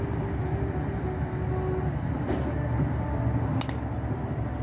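A softball bat striking a pitched softball with a sharp crack about four seconds in, after a lighter knock a little earlier, over a steady low rumble and hum.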